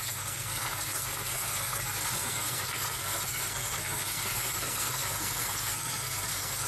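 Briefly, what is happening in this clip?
Cut okra sizzling in oil in a nonstick frying pan over medium heat: a faint, steady frying hiss.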